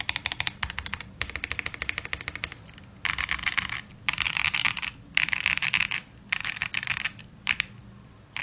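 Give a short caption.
Typing on an ai03 Vega gasket-mounted mechanical keyboard with lubed and filmed Gazzew Boba U4t tactile switches, a full aluminium plate and CRP R4 keycaps. The keystrokes come in quick runs with short pauses.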